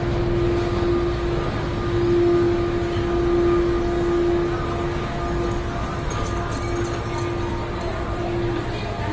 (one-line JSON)
{"title": "鳳山第一公有零售市場, Kaohsiung City - in traditional market", "date": "2018-03-30 10:19:00", "description": "Walking in traditional market blocks, motorcycle", "latitude": "22.62", "longitude": "120.36", "altitude": "14", "timezone": "Asia/Taipei"}